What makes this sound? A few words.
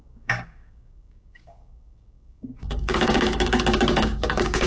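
fuel cap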